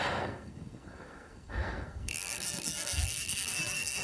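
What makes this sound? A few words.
fishing reel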